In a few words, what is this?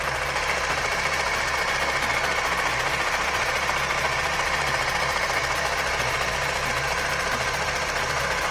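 motorcycle engine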